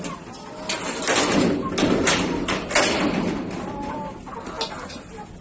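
Chickens clucking and squawking in short, sharp calls, with a rooster's crow trailing off right at the start.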